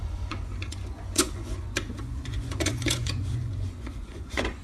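Hard plastic Lego pieces clicking and knocking as minifigures and the ferry's cabin are handled: a few separate sharp clicks, the loudest about one and a half seconds in and another near the end, over a steady low hum.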